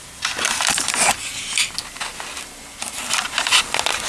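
Handling noise: a scatter of small clicks and knocks as the camera is picked up and moved toward the tube end, with a sharper click a little under two seconds in. Under it runs a faint steady low hum from the fluorescent fixture's ballast.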